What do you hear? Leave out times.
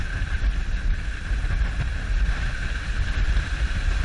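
Wind buffeting the microphone aboard a schooner under sail: a steady low rumble with a steady hiss higher up.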